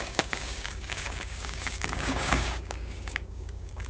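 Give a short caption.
Reformed BSN gym chalk crushed by hand: dry crunching and crackling in repeated bursts, with sharp snaps as chunks break apart and softer rubbing of the loose powder between squeezes.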